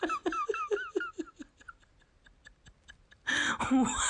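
A person giggling in a quick run of short, high-pitched pulses that fades out about two seconds in, then a louder burst of laughter near the end.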